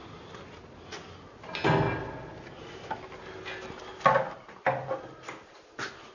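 A grating metal scrape about one and a half seconds in, then several sharp clanks with a short ring, from a steel-barred prison gate being handled.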